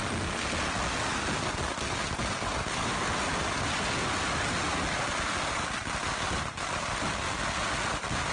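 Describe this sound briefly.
A long string of firecrackers going off in a rapid, continuous crackling barrage.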